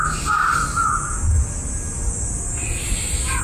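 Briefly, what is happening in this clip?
Crow cawing.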